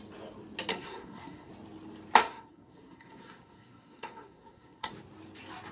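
Scattered clinks and knocks of kitchen utensils against pots and dishes, about six short hits, the loudest about two and a half seconds in, over a faint steady hum.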